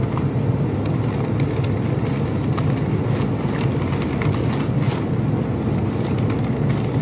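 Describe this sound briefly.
Steady low drone of an airliner cabin, with the crinkling and rustling of a crumpled paper takeout bag being opened and handled.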